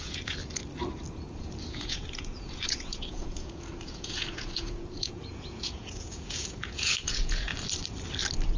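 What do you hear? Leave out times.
Rough, flaky pine bark being scratched close to the microphone.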